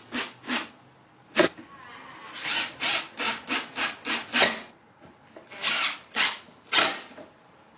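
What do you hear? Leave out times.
Cordless drill boring and driving screws into a plywood panel in a series of short bursts.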